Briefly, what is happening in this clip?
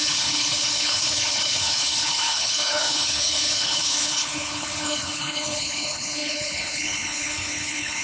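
The two electric spindles of a twin-head CNC wood router whine steadily at one pitch while their bits carve into a wood board, with a hiss of cutting over the tone. The spindles are driven at 300 Hz by their inverters.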